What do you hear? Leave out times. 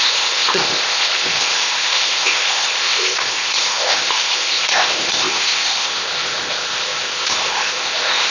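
Kangkong (water spinach) stems sizzling in a wok, with a metal ladle scraping and clacking against the pan as they are stirred.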